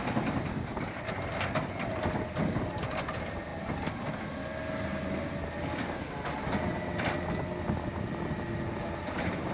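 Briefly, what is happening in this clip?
Garbage truck's diesel engine running as it pulls up beside curbside cans and works them.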